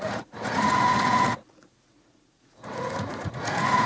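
Juki TL2000Qi sewing machine stitching a seam: a brief burst, then two steady runs of about one and one and a half seconds with a pause of about a second between them.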